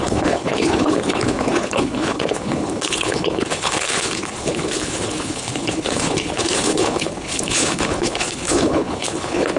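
Close-miked biting and chewing of a sugar-coated Korean cheese corn dog: the crisp batter crust crackles and crunches in quick, irregular clicks between the teeth, along with wet chewing of the soft cheese filling.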